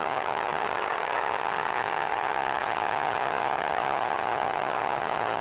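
Football stadium crowd cheering a goal, a steady, even wall of noise.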